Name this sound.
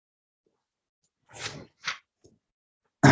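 throat clearing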